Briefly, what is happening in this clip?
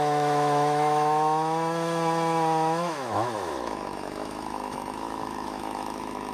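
Husqvarna 44 two-stroke chainsaw running at full throttle through a log.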